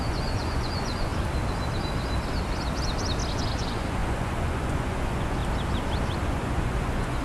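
Steady rushing of a river in the background, with a small songbird singing high, rapid trills over it: a long phrase over the first half, a short one past the middle.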